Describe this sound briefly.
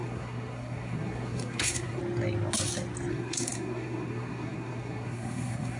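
Stainless steel orthodontic wires (0.016 x 0.022 straight lengths) clinking in their plastic tube as the cap comes off and the wires are slid out.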